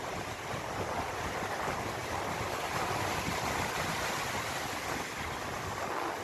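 Surf breaking and washing up the shore in a steady rush, with wind rumbling on the microphone.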